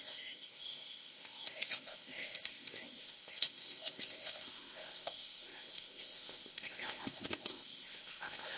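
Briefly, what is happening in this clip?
Metal carabiners and harness hardware clicking and clinking irregularly as the safety gear is handled on a ropes course, over a steady high-pitched background hiss.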